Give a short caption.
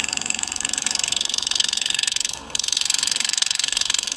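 Pneumatic engraving handpiece hammering rapidly as its graver cuts a border pattern into a coin, a steady high buzz with air hiss.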